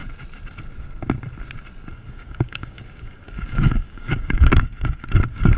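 BMX bike rolling over a bumpy dirt trail: tyres on dirt with the frame and parts rattling and knocking irregularly, the clatter heavier and louder from about three and a half seconds in.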